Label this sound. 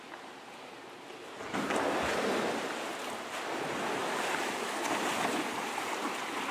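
water fountain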